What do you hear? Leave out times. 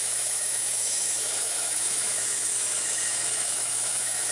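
Bench belt sander switched on and running with a steady motor hum.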